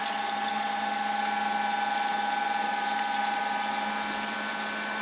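Steady machinery whine: an unchanging hum made of several steady tones, the strongest a high-pitched one, with no deep rumble underneath.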